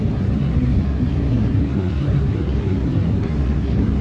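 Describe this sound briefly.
Ferry under way at speed: the steady drone of its engines mixed with the rush of the churning wake, one constant loud noise without breaks.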